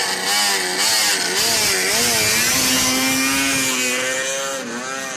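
Modded Polaris IQR 600 snowmobile's two-stroke engine revving up and down in bursts, then held at a steady high pitch for a couple of seconds before it drops away near the end.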